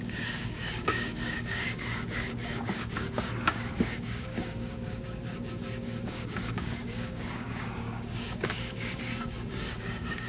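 Rapid rubbing and scraping strokes, several a second, with a few sharper ticks, over a steady low hum.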